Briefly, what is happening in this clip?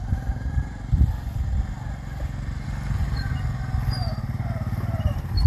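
Small commuter motorcycle engine running steadily as the bike is ridden slowly up and brought to a stop.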